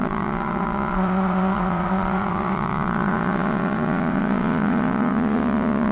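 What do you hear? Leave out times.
Motorcycle engine running on the road, heard from on board. Its pitch rises and falls with the throttle and steps abruptly a few times.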